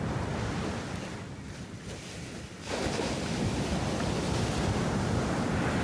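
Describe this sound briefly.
Small sea waves breaking and washing up a sandy beach, the rush swelling and easing.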